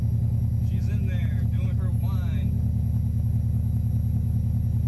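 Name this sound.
car engine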